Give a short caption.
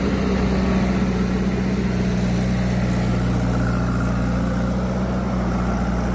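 Diesel engine of heavy farm or earthmoving machinery running steadily at a constant speed.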